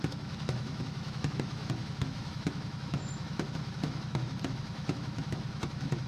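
Motorcycle engine running at low speed as the bike rolls slowly along, a steady low rumble with scattered light ticks.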